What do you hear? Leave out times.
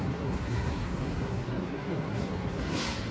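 São Paulo Metro Line 1 trains at a station platform: a train runs past with a low rumble.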